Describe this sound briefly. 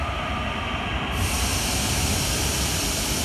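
Santiago Metro CAF AS-2014 subway train departing a station.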